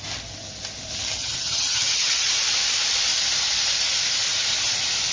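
Water poured into a hot pan of vegetables frying in butter, hissing and sizzling loudly as it flashes to steam. The hiss swells about a second in and then holds steady.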